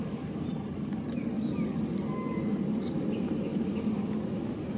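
Outdoor ambience: a steady high-pitched drone over a low, even rumble, with a few faint scattered clicks and chirps.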